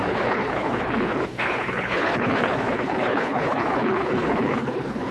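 Steady roar of a PBY Catalina flying through rough weather: rushing wind noise over the low drone of its engines, with a brief dip about a second in.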